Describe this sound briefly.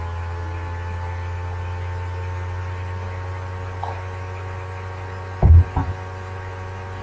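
Steady low electrical hum.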